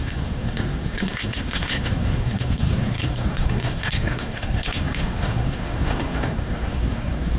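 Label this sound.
plastic bag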